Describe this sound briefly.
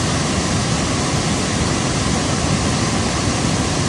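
Steady rush of water pouring through a dam's open floodgates.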